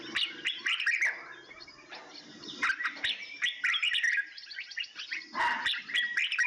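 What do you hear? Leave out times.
Many small songbirds in an aviary chirping and calling over one another.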